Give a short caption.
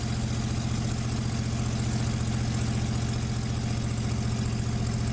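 1989 Mustang LX's 302 V8 on straight headers, running steadily while the car cruises, heard from inside the cabin.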